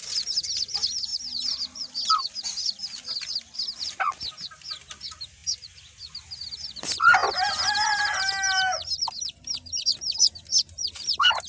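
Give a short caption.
Chicks peeping rapidly and continuously in a high pitch.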